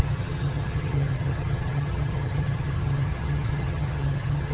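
Steady low rumble of background room noise with a faint thin high tone over it, unchanging, with no distinct events.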